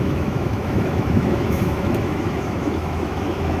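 Fuel tanker truck's diesel engine running steadily, heard from inside the cab as the truck rolls slowly.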